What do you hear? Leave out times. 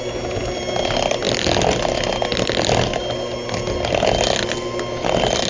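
Electric hand mixer running steadily, its beaters churning gingerbread dough in a plastic bowl as flour is blended into creamed butter and sugar.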